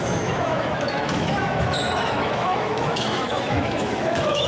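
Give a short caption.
Indoor volleyball rally on a hardwood gym court: the ball being struck several times in sharp, echoing smacks, with brief high squeaks from sneakers on the floor, over steady crowd chatter in a large hall.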